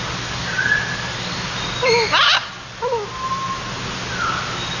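Parrot calling: a few short whistled chirps, a louder sweeping call about halfway through, then several quick falling chirps near the end, over a steady low hum.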